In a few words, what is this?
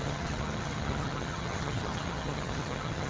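rain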